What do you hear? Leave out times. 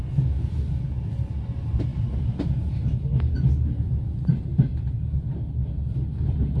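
Passenger train carriage running on the rails, heard from inside: a steady low rumble with scattered knocks and rattles.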